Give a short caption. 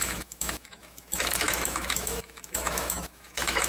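Computer keyboard being typed on in quick bursts of keystrokes, with short pauses between the bursts.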